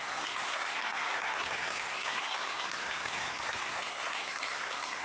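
A large audience applauding, a dense, steady clapping.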